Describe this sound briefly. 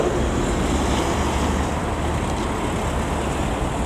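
Steady city street traffic noise, a low rumble of cars on the road.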